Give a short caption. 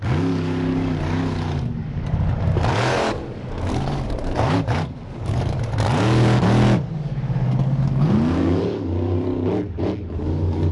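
Monster truck engines revving hard, pitch sweeping up and down in repeated surges of throttle, with several short louder blasts.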